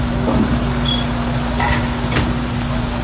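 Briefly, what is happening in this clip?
Sliced onions frying in oil in a pan, a steady sizzle with a few faint ticks and crackles.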